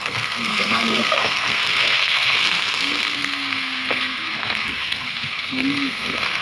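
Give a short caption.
Ensabi (Iban mustard greens) stir-frying in hot oil in a wok: a steady sizzle that swells as the greens are turned with a wooden spatula.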